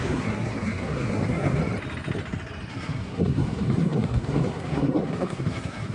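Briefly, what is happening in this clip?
Running noise of a moving road vehicle on a bridge: engine and tyre noise as a dense, uneven rumble that rises a little over time.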